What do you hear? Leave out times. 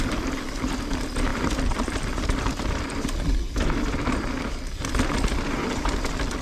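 Mountain bike riding fast down a dry dirt trail: continuous tyre noise on the dirt with a low rumble, and rattling and clattering from the bike over the rough ground.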